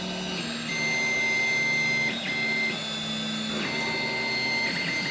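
Fabrikator Mini v1.5 3D printer running, fairly quiet: its motors whine in several steady tones that jump to new pitches every second or so as the moves change.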